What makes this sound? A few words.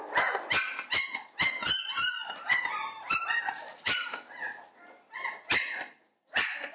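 dog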